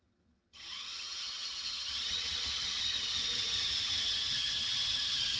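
A cordless power tool spinning a small two-flute router bit starts about half a second in and runs with a steady high whine. The bit is cutting flaws out of partly cured epoxy resin, and the pitch sags a little as it bites. The whine stops abruptly near the end.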